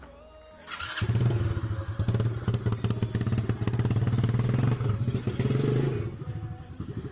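Small quad-bike (ATV) engine catching about a second in, then running fast and steady with an even pulsing note, dropping in level near the end.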